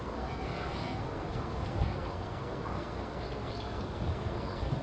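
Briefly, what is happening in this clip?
Outdoor ambience of small birds chirping now and then, short high calls scattered over a steady background hiss.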